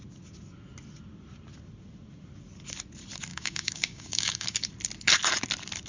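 A Panini Classics football card pack's wrapper being crinkled and torn open. It comes as a run of crackling rips starting about halfway through, with the loudest near the end.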